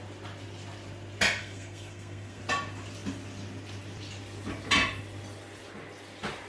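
Steady low hum from the reef tank's pump and powerhead, broken by a handful of sharp clinks at irregular intervals, the loudest about one and four and a half seconds in.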